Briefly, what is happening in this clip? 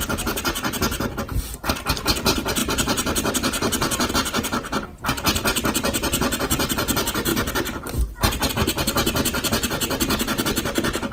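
Plastic scratcher scraping the coating off a scratch-off lottery ticket.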